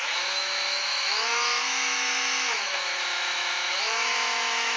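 Eachine T28 Trojan micro RC plane's small electric motor and propeller running under throttle, a steady whine. Its pitch rises twice as the throttle is pushed up and falls back each time, and it winds down shortly before the end.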